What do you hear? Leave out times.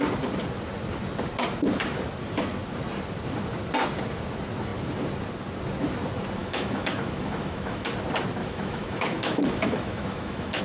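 Light, irregular clicks and snaps as a hook tool works rubber bands off the pegs of a plastic Wonder Loom, the bands snapping against the pegs.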